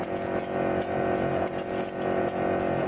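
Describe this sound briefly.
Screw counting and packaging machine running: a steady mechanical hum with many short clicks and knocks from the working cycle.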